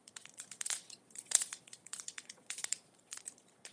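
Irregular sharp crackling and crinkling clicks, the loudest about one and a half seconds in.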